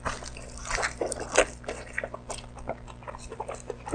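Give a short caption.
A person chewing a mouthful of pepperoni pizza up close, with irregular wet mouth clicks and soft crunches.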